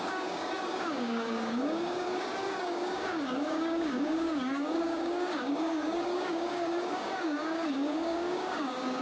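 Vitamix 5300 blender's 2.2 HP motor running loud, blending ice, orange, beet and carrot into a smoothie. Its pitch dips and recovers again and again as the load of ice and hard beet shifts, then settles to a steadier, lower pitch near the end.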